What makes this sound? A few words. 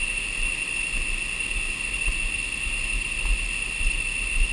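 footsteps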